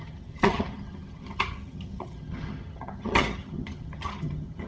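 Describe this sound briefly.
Irregular knocks and light clatter of a plant pot and kitchen things against a sink as an orchid is pulled from its pot and the soil is worked off its roots.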